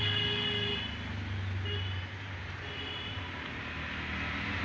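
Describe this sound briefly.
Street traffic.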